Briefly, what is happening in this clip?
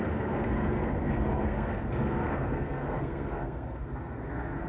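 Helicopter flying overhead.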